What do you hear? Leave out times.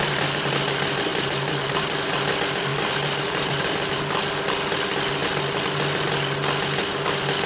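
Miniature model V-twin engine running steadily at a fast idle of about 1,500 rpm, an even, rapid beat with a steady hum.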